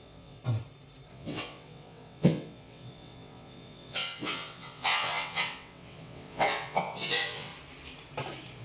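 Stainless steel serving bowls, lids and pots clinking and knocking against each other and the stone counter as they are handled and set down: a few separate knocks, then clusters of clinks through the second half.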